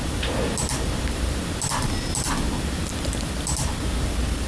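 About five sharp computer mouse clicks, spaced irregularly, over faint low background noise.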